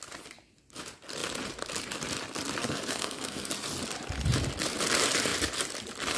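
Clear plastic bag around a cross-stitch kit crinkling as it is handled and pressed flat, with a brief pause about half a second in and a dull bump about halfway through.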